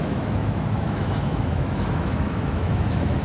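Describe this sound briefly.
Steady low outdoor rumble, with a few faint short high ticks.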